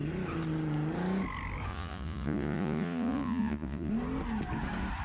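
Turbocharged BMW E36's M50 inline-six revving hard while drifting, with tires skidding. The pitch climbs and falls in short pulls that break off abruptly several times: the engine choking and losing power, which the driver puts down to a bad tune.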